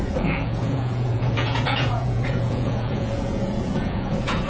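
Kitchen work noises: a few short knocks and clatters, a cluster about one and a half seconds in and one more near the end, over a steady low hum.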